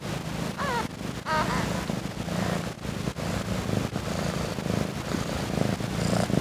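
Mother cat purring steadily, a low continuous rumble, with two brief high wavering squeaks about half a second in.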